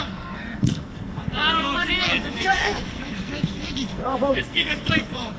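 Voices shouting and calling out across a football pitch during play, with sharp thuds of a football being kicked: the loudest about half a second in, another near the end.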